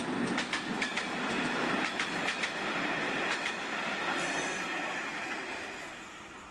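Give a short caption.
A passenger train hauled by an EU07 electric locomotive passes, its wheels clacking over the track in quick runs of clicks.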